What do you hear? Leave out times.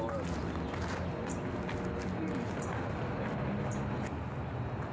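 Outdoor city background.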